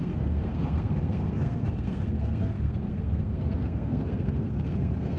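Diesel locomotive and train running loud and steady at close range, a dense, unbroken, low-pitched rumble.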